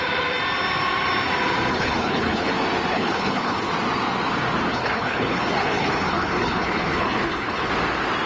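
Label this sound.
fire truck siren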